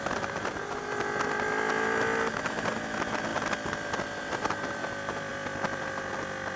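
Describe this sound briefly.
Honda VFR's V4 engine running at speed.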